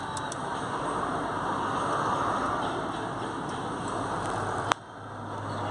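Steady road and engine noise of a moving car, heard from inside the cabin. About four and a half seconds in there is a single sharp click, after which the noise drops suddenly and then builds back up.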